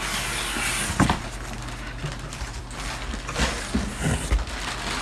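Cardboard boxes and packing being handled: rustling and scraping, with a sharp knock about a second in and more rustling with light knocks later on.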